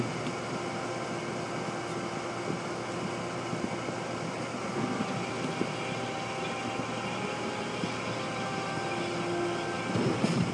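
Steady road and engine noise inside a car's cabin while it drives on a snow-covered road, with a louder, busier stretch about ten seconds in.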